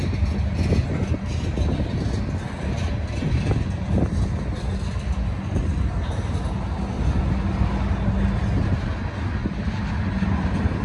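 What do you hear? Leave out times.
Freight train cars rolling past: a steady low rumble of wheels on rail with repeated clicking and clacking.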